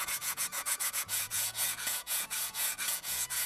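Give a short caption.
Coarse 120-grit sandpaper on a hand sanding block rubbed over a raw wooden cutting board in quick, even back-and-forth strokes: the first, coarsest pass to smooth the board's rough surface.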